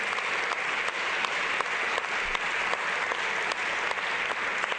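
Audience applauding steadily, many hands clapping at once, dying away near the end.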